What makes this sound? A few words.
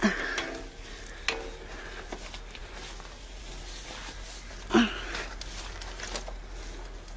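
voice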